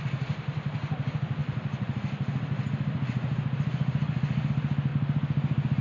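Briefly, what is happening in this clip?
A small engine running steadily, with a low hum and a fast, even pulse.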